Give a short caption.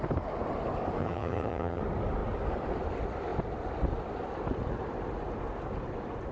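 Steady rush of wind and tyre noise from a car driving on a rain-wet road, heard from inside the car.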